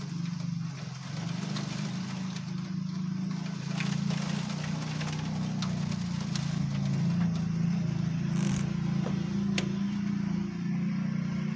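Night thunderstorm: gale-force wind rushing through trees over a low, rolling rumble of thunder that swells about three and a half seconds in, with scattered faint clicks.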